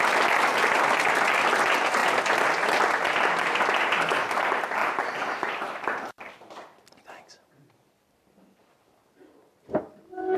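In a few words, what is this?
applause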